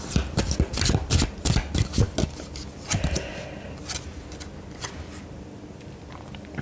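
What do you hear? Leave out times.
Tarot cards being shuffled and dealt onto a glass tabletop.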